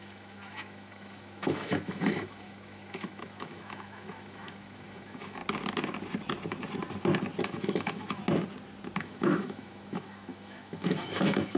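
Plastic housing of a GHD 5.0 hair straightener being handled and worked with a small screwdriver: a few clicks about one and a half seconds in, then scattered sharp clicks and knocks, busier near the end.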